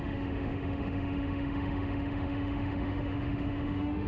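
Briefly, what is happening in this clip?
BMW R 1250 GS Adventure Rally's boxer-twin engine running at road speed under heavy wind rush over the microphone.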